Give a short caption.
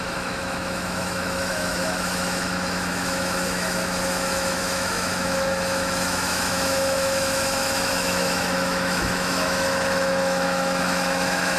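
Compact utility tractor with a front rotary sweeper brush clearing snow from a sidewalk. The engine runs with a steady hum under the rushing of the brush, growing gradually louder as it comes closer.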